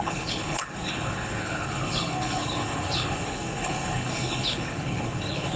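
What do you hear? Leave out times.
Outdoor ambience with a bird giving short, high chirps over and over, over a low steady rumble.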